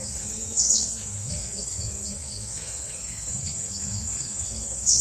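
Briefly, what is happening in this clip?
Steady high-pitched trill of insects.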